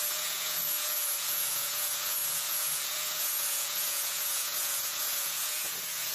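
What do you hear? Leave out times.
Angle grinder with a sanding disc running steadily against a wooden roller, its motor whine under the rasp of the abrasive on wood.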